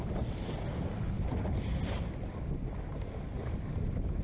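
Wind buffeting the microphone at the bow of a small motorboat under way, with water rushing and splashing along the hull, in a steady, loud rumble.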